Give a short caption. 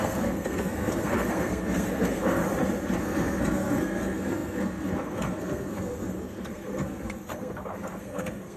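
1935 Henschel coal-fired narrow-gauge tank engine running along the track, steam hissing from around its cylinders.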